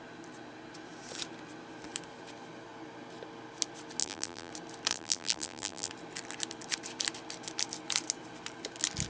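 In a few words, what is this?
booster pack wrapper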